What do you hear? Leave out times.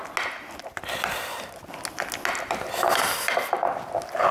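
A metal utensil stirring soft garlic butter in a glass bowl: irregular clicks and taps against the glass, between soft scraping sounds.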